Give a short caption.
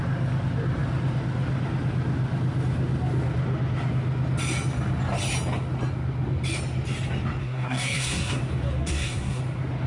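Train coming up out of a cutting: a steady low drone from the diesel locomotive.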